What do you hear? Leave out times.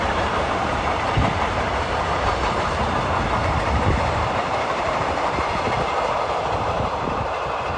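Class 44 three-cylinder 2-10-0 heavy freight steam locomotive working past with a freight train.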